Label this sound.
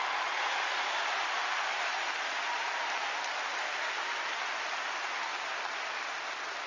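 applause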